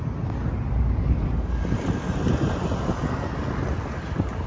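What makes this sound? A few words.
traffic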